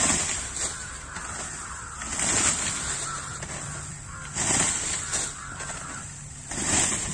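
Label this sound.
scythe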